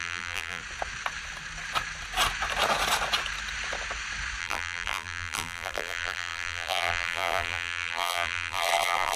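Plastic parts of a 3D-printed V2 engine model being handled and fitted together: scattered light clicks and taps, then louder scraping and rubbing of plastic on plastic in the last few seconds.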